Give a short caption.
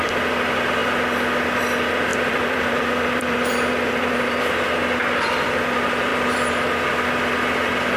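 Hob sharpening machine running steadily, its motor and drive humming while the dish grinding wheel grinds the flutes of a gear hob.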